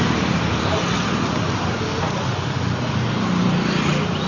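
Steady road traffic noise, a low hum of passing vehicles.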